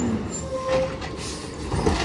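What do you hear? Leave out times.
Automated side-loader garbage truck at work.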